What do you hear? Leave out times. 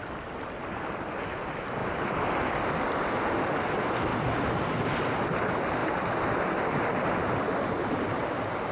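Sea waves washing against a jetty, with wind blowing across the microphone.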